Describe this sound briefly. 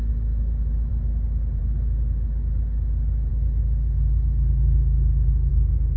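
Ford Focus ST's engine idling steadily with a low, even rumble.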